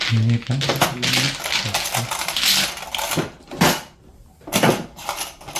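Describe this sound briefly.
Mahjong tiles clattering and clicking as they are swept together and pushed into the centre of an automatic mahjong table, with long rattling runs of tiles knocking against each other.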